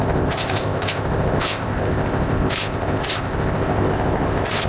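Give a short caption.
Helicopter cabin noise: the steady drone of the rotor and engine through an open door.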